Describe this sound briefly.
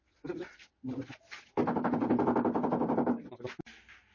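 A rapid mechanical rattle of fast, evenly spaced knocks in two bursts.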